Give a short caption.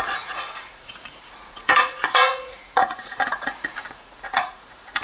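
Steel amplifier chassis being worked by hand.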